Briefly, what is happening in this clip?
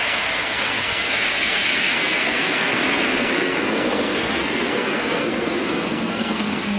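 EN71 electric multiple unit running past on the rails, its wheels and bogies rumbling and clacking over the track.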